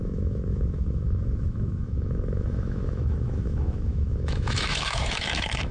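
Tortoiseshell cat purring steadily while being stroked. About four seconds in, a loud rustling crackle lasts for about a second and a half.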